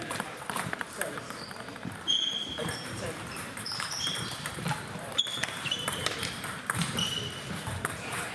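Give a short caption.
Table tennis balls clicking off bats and tables at several tables at once, scattered irregular clicks with short high pings, over a murmur of voices.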